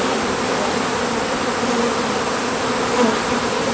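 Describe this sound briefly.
Honeybee swarm buzzing with a steady hum as it settles into a wooden hive box.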